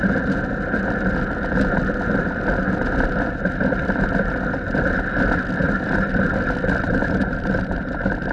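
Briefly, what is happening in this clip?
Off-road race vehicle's engine running steadily under way over a rough dirt course.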